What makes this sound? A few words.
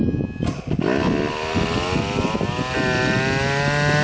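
nitro RC engine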